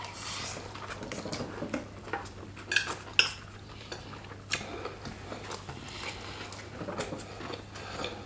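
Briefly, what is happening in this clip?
Metal forks clinking and scraping against plates as two people eat, in scattered short, sharp clicks.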